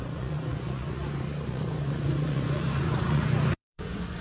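A motor vehicle engine running steadily and growing gradually louder, then cut off abruptly near the end.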